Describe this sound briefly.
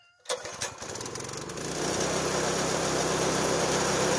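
Small single-cylinder gasoline engine pull-started with its recoil starter.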